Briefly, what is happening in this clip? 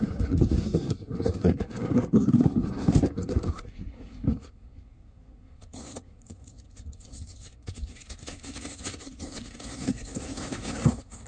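Tissue paper rustling and crinkling as hands handle and unwrap a tissue-wrapped doll box.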